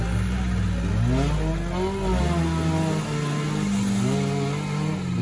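Off-road 4x4 competition vehicle's engine revving hard, its pitch climbing and dropping several times as the driver works the throttle.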